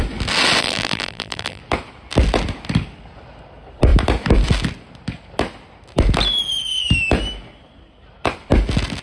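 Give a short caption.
Consumer aerial fireworks going off in quick clusters: sharp bangs of bursting shells with crackling between them.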